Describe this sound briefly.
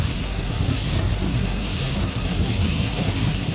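Heavy rain falling on a moving car's windscreen and body, heard from inside the cabin, with a steady low rumble of the car on the wet road beneath it. The hiss of the downpour holds steady without a break.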